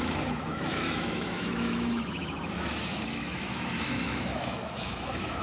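Several car engines running together as the cars circle a dirt oval track, their pitch rising and falling a little as they pass.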